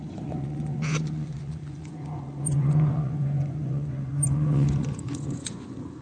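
A low steady hum fades in and out, with two very short high chirps and a few small clicks over it.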